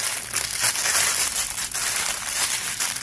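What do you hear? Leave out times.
Clear plastic poly bag crinkling as it is handled and worked open, a steady run of small crackles.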